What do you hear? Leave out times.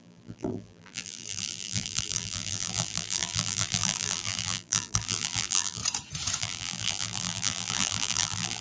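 Small wire whisk beaten briskly by hand through a thick, creamy mixture in a ceramic bowl, its wires scraping and rattling against the bowl in a fast, steady run.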